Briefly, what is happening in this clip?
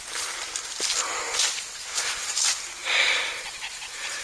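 Footsteps crunching through dry leaf litter and brushing through undergrowth.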